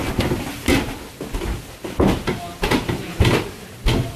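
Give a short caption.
Nightingale floor (uguisubari) squeaking and chirping under a person's footsteps, one short squeak or creak with each step at a steady walking pace.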